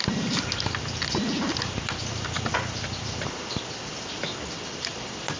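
Woodpecker pecking at a suet feeder: a run of irregular light clicks and taps, with two sharper, louder knocks, one about one and a half seconds in and one near the end.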